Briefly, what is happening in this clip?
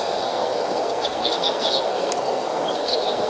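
Small birds chirping and singing in short, high calls throughout.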